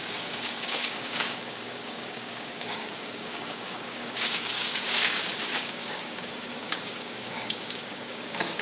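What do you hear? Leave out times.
Johnny cake batter frying in hot oil in a skillet.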